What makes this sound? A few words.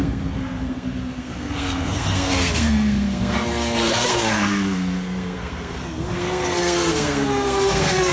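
motorcycle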